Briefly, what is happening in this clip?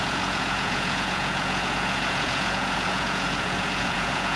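Tractor engine running steadily while working the hydraulics that tip a trailer bed and raise a lattice antenna mast.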